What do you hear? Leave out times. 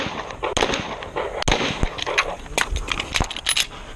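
Pistol shots fired in fast strings of several shots, broken by short pauses, as a semi-automatic handgun is shot through a practical-shooting stage.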